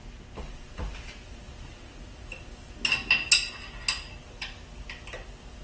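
Light metallic clicks and clinks of a hand tool working on the steel handwheel end of a Bridgeport milling machine's X-axis table as it is taken apart, with a quick run of sharper, ringing clinks a little past the middle.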